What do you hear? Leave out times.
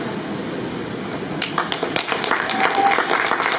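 Springboard diving.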